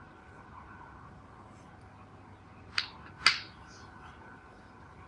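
Two sharp taps about half a second apart, the second louder, over a faint steady hum. They are hard objects knocked together while the paintbrush is away from the page being reloaded.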